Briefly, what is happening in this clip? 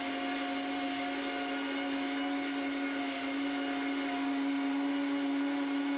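High-speed countertop blender running on its automatic blend cycle, processing a liquid sauce.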